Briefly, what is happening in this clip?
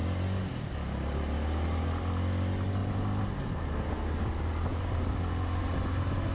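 Bajaj Avenger motorcycle's single-cylinder engine running as it rides.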